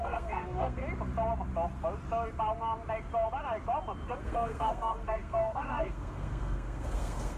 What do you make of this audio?
Speech > Solo speech
Bắt Tai Cô Bác Ơi, Mực Tua Bạch Tuột, Bự Tươi Bao Ngon
Man sell squid say 'Bắt tai cô bác Ơi! Mực tua bạch tuột, bự tươi bao ngon, nửa ký 45 ngàn, 45 ngàn nửa ký, mựa tua bạch tuộc, bự tươi bao ngon đây cô bác ơi! Có bằng chứng tươi bao ngon đây cô bác ơi!'. Record use iPhone 7 Plus 2025.08.26 16:24